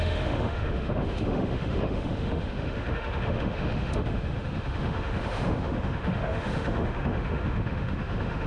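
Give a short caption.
A small fishing boat's engine running steadily, a dense, even drone with a strong low end.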